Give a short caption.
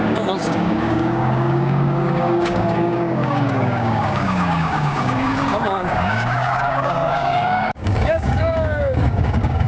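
Car engine revving up and down in several pulls, with tyre squeal, broken by a few abrupt cuts.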